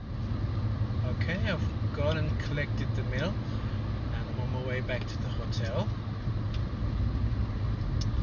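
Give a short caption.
Car interior noise while driving.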